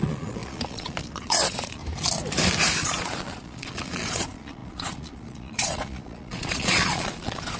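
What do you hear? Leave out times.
A person biting and chewing crunchy tortilla chips.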